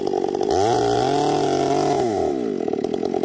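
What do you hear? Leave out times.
Gas chainsaw cutting with its bar bored through a tree trunk for a T-hinge felling cut.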